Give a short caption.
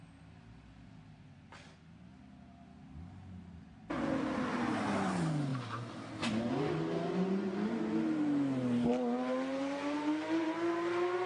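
Ferrari LaFerrari V12 revving hard.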